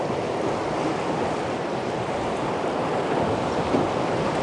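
River whitewater rushing around a drift boat in the tail of a rapid, a steady rushing noise.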